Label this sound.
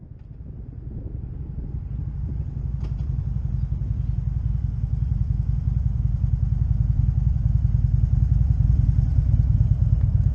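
motorcycle engine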